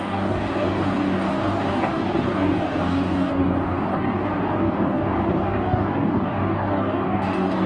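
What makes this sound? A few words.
excavator engine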